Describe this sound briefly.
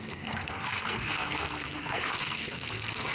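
Water splashing and trickling as a wet cast net is hauled through shallow water and lifted out, water streaming off the mesh.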